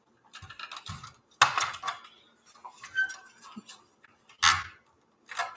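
Pioneer dual cassette deck being handled and pulled apart: irregular clicks, knocks and rattles of its plastic front panel and metal chassis, with louder knocks about one and a half seconds in and again about four and a half seconds in.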